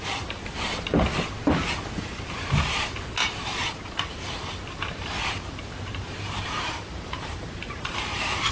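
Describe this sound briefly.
Stiff bristles rasping through a cat's fur in repeated strokes, as the cat rubs himself along a self-groomer's bristle arch and is brushed by hand.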